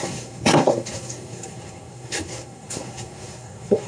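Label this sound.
tools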